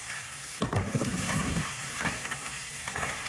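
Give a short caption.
Shrimp sizzling in butter in a frying pan while a utensil stirs them, clicking and tapping against the pan.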